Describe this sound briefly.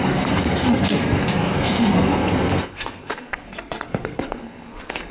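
Classroom room noise with paper rustling and scattered small clicks and taps.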